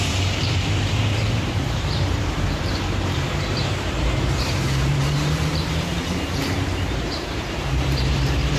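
Outdoor background with a steady low hum and faint short high chirps repeating irregularly, about once or twice a second.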